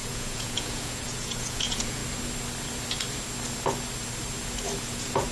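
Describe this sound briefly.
Scattered small clicks and taps as a screwdriver turns screws into a 3D-printed plastic puzzle core and the pieces are handled, over a steady faint hum.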